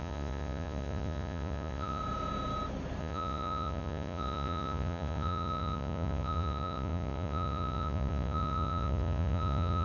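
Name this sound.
dump truck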